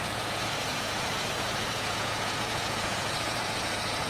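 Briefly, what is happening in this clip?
Diesel engine of a Vityaz DT-30P articulated tracked all-terrain vehicle running under load as it wades through icy slush, under a steady dense rushing noise.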